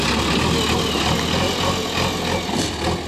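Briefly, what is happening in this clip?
JCB 3DX backhoe loader's diesel engine running steadily, its pitch and load changing a few times as the front loader bucket pushes and levels soil.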